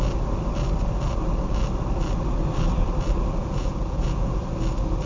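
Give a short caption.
A car driving, heard as a steady low rumble of engine and road noise.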